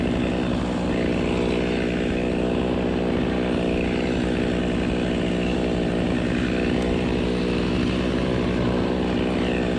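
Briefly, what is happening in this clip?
Gas chainsaw running flat out at a steady pitch, held in a cut through a palm trunk.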